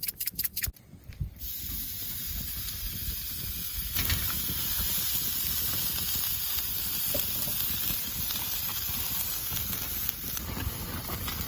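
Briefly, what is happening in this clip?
Steaks sizzling on a grill grate over a wood campfire: a steady hiss.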